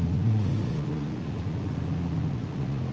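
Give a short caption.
Turbocharged VR6 engine idling steadily, with no revving.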